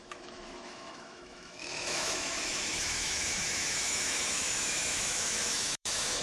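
Drill press running, then from about two seconds in a cheap wood-cutting hole saw cuts into an aluminium soda can: a loud, steady cutting noise with a high tone running through it. The sound drops out for an instant near the end, then returns briefly.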